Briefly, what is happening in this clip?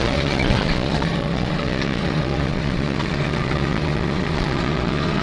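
Nissan Patrol 4x4 heard from inside the cab, its engine running steadily at low speed over rough ground. Scattered knocks and rattles come from the bumps.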